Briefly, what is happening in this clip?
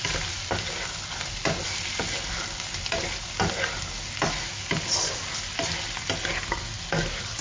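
Whole shell-on shrimp and chopped onion sizzling in a nonstick pan while a wooden spatula stirs and turns them, with frequent knocks and scrapes of the spatula against the pan.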